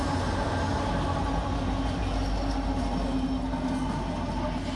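Norfolk Southern diesel-electric freight locomotives, among them an AC44C6M, passing at close range: engines running with a steady low drone over the rumble of wheels on the rails.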